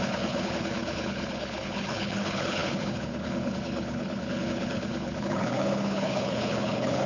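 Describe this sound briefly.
Ford F-150 pickup's engine idling through a new dual-tip side-exit exhaust, with the throttle blipped several times.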